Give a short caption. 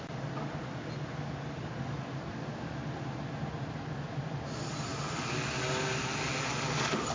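Jeweler's rotary drill running with a steady motor hum as its bit drills into a small cast silver bell.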